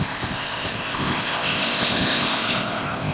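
A road vehicle passing on the road, a steady rush of tyre and engine noise that swells to its loudest about one and a half seconds in and then eases off.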